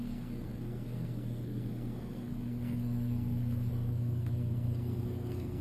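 Steady low mechanical hum, with a fainter higher overtone that drops out for about two seconds and then comes back.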